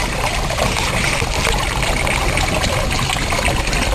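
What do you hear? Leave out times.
Water trickling steadily from a decorative garden-pond water mill into the pond.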